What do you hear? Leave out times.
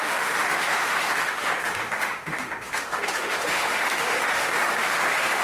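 Audience applause in a theatre.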